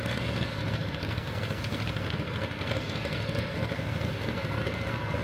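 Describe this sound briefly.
Classic modified pulling tractor's engine running at idle after its pull.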